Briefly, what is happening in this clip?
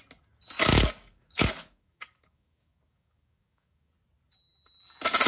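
Yellow cordless power driver running in short bursts as it drives long screws at an angle into redwood framing. The bursts come in three quick clusters with pauses between.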